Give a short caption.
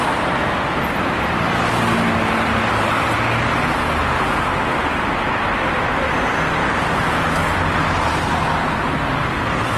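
Busy city street traffic: a steady mix of car and bus engines and tyre noise.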